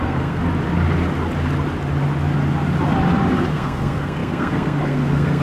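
Outboard-powered motorboat running through the inlet: a steady low engine drone over the rush of water and wind on the microphone. A single sharp knock comes near the end.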